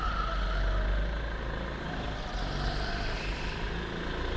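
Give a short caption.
Rental go-kart running flat out, heard onboard.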